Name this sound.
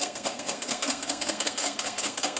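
whisk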